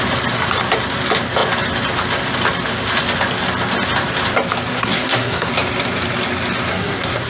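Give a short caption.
Hard-rock ore processing machinery running. It starts as a steady motor hum while crushed rock slides along a vibrating feeder.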